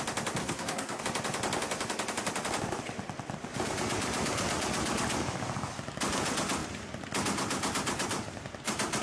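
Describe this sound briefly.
Belt-fed machine guns firing in repeated bursts of rapid automatic fire.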